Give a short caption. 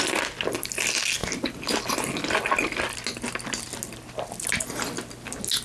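Close-miked eating sounds: wet, sticky food stirred and chewed.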